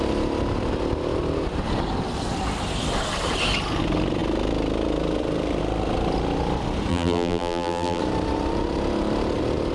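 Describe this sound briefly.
Honda four-stroke engine of a rental go-kart running under throttle, its pitch rising and falling repeatedly as it speeds up and slows for corners.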